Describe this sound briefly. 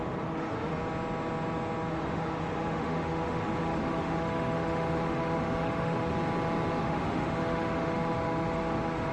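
Electric motor and propeller of a 1 m FPV flying wing in flight, picked up by its onboard camera: a steady whine of several held tones that does not change pitch, over heavy wind rush.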